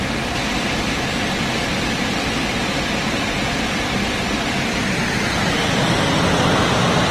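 Steady rushing noise in a car's cabin, growing a little louder about five and a half seconds in as the roar of the Låtefoss twin waterfall takes over.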